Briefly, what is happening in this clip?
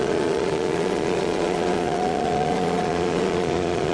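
Ice plant machinery running: a loud, steady hum of electric motors with several held tones.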